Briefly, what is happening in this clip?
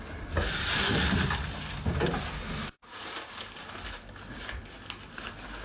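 Rustling and handling noise from a person moving about and handling a plastic bag, with a few sharp knocks.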